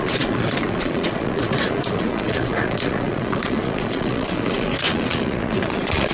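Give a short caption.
Paper rustling and crinkling as hands sort through shredded-paper box filler and handle a paper-wrapped parcel, with irregular clicks and some tearing as the paper wrapping is opened.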